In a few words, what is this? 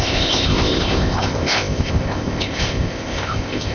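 wind noise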